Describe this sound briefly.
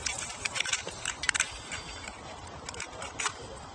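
Scattered small clicks and crackles.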